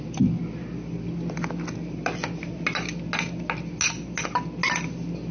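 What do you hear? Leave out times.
A spoon clinking and scraping against a stainless steel mixing bowl in many sharp, irregular clicks.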